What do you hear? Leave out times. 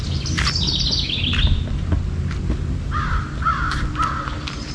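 Wild birds calling in woodland.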